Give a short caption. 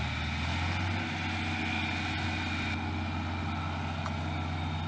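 John Deere 4020 tractor's six-cylinder diesel engine running as the tractor is driven.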